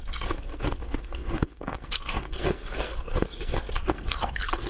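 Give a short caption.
Hard ice being bitten and chewed close to the microphone: a loud, unbroken run of crisp crunches and crackles.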